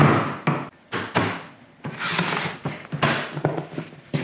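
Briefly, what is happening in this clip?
A heavily loaded SKB iSeries hard plastic rolling case is set down on the floor.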